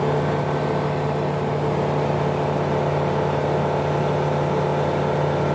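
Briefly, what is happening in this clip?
Cabin of a light propeller aircraft in flight.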